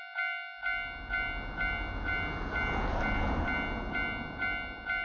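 Japanese level-crossing warning bell ringing its repeated "kan-kan" at about two strikes a second. From about half a second in, the rumble of a passing vehicle rises over it, peaks midway and fades toward the end.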